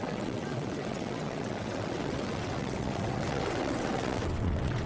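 Loud, steady rumble of a moving vehicle with road and wind noise, turning deeper near the end.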